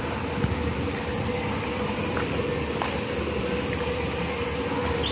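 Steady low rumble with a constant mid-pitched machine hum, unchanging throughout.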